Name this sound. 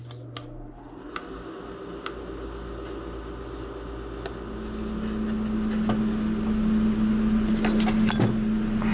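wire handling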